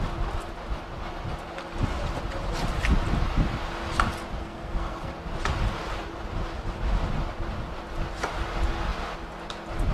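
Tarot deck being shuffled and handled by hand: soft rustling of cards with a few light clicks scattered through.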